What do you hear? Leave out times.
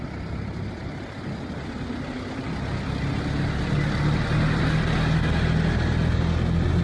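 Isuzu light truck's diesel engine running as the crane truck drives up and passes close by.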